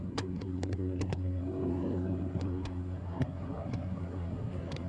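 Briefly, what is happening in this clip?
UH-60M Black Hawk helicopter flying high overhead: a steady drone of rotor and turbine with several steady hum tones. Scattered sharp clicks are heard through it.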